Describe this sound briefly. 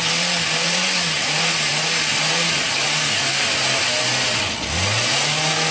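Car engine running with the wheel off, driving the bare brake disc at speed, under a steady hiss.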